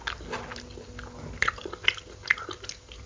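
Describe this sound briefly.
Close-miked eating sounds.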